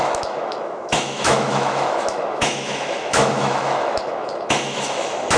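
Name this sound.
pistol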